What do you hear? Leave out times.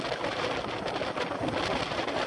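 Heavy wind noise buffeting a bicycle-mounted camera's microphone on a windy day, an uneven rumbling rush that rises and falls, as the bike rides at about 25 mph in a group of cyclists.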